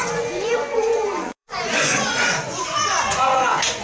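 A crowd of children chattering and calling out all at once, with adult voices mixed in. The sound cuts out completely for a moment about one and a half seconds in, then the chatter resumes.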